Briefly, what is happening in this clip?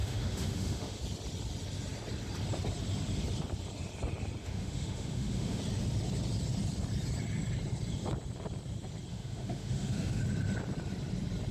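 Open-top Blackpool boat tram running along the track at speed: a steady rumble of wheels on rail that swells and eases, with wind blowing on the microphone. A few brief high squeals come and go.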